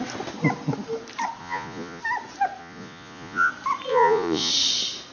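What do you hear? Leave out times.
Three-week-old Chinook puppies whimpering and squeaking.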